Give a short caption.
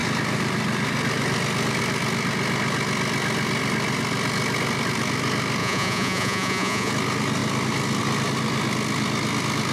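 Leguan bridge-laying tank's V12 diesel engine idling with a steady low hum.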